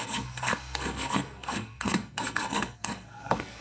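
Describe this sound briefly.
Flat metal file rasping in quick back-and-forth strokes across the top of a brass padlock, filing a copper sealing plug flush with the lock body.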